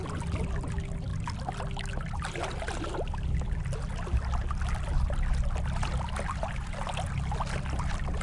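Lake water lapping and trickling against a small boat's hull, with small splashes scattered throughout over a steady low rumble.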